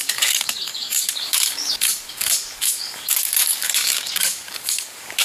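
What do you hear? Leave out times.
Metal windscreen poles being snapped together section by section, giving quick irregular clicks and clacks as the joints seat and the poles knock against each other.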